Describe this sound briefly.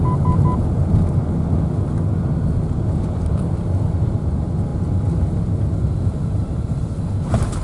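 Car driving slowly along a narrow forest road, heard from inside the cabin: a low, steady rumble of engine and tyres with scattered sharp clicks.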